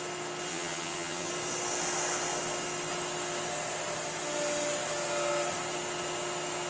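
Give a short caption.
Schwabe hydraulic die cutting press running: a loud, steady whirring hum.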